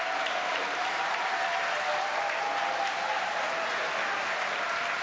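Crowd applauding steadily, with a few voices cheering among the clapping.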